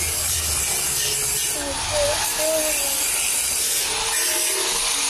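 A power tool running steadily on a steel staircase under construction: an even, harsh noise without a break.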